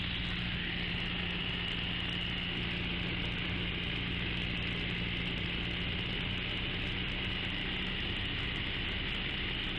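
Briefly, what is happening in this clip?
Piper PA-38 Tomahawk's four-cylinder Lycoming engine and propeller droning steadily, heard from inside the small cockpit.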